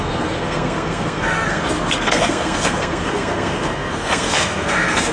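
Sheets of paper rustling and flicking as a stack of documents is leafed through by hand, over a steady low background, with a bird calling faintly about a second in.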